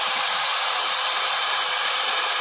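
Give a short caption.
CNC router spindle running with a red router bit cutting a relief carving into wood: a steady high whine with the hiss of cutting.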